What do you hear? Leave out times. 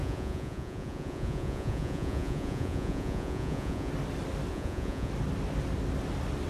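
Ferry under way.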